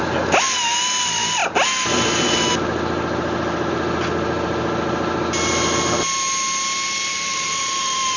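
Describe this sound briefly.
High-speed power tool running with a steady whine.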